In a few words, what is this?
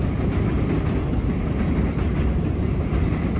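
subway train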